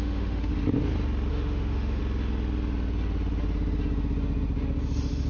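Off-road motorcycle engine running steadily, with a short hiss about five seconds in.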